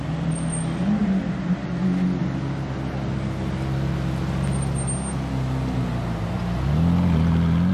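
Lamborghini Aventador LP750-4 SuperVeloce's naturally aspirated V12 through its factory race exhaust, running at low revs as the car rolls along, with a short rise in pitch about a second in. Near the end it accelerates, the engine note climbing steadily in pitch.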